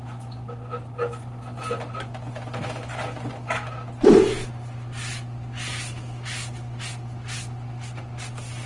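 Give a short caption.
Hands handling a crinkly plastic bag and paper towel around a potted plant: a string of short rustles and small ticks.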